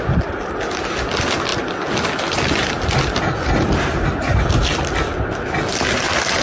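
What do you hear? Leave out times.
Clear plastic garment packaging crinkling and rustling in irregular spells as a folded velvet suit is taken out and unfolded by hand.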